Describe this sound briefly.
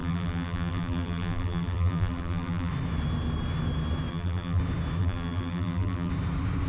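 Multirotor drone's brushless electric motors and propellers running steadily in flight, heard close up from a camera on the frame. A dense low rumble and hum with a thin high motor whine that wavers slightly in pitch.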